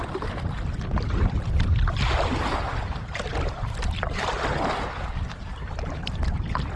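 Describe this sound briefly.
Water splashing and lapping around a kayak as it is paddled over small ripples, with wind rumbling on the microphone.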